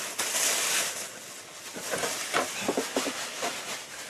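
Packaging being handled: a short burst of crinkling rustle near the start, then quieter rustles and light taps.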